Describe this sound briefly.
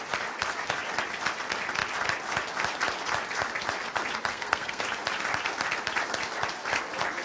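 A large audience applauding: dense, steady clapping with no let-up.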